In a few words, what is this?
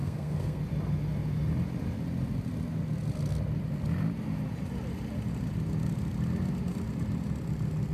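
car horn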